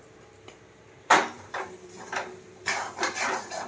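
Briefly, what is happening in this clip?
A spatula knocking and scraping against a steel kadhai as a thick potato filling is stirred.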